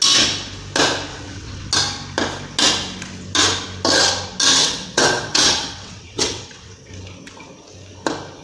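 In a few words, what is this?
spatula and wok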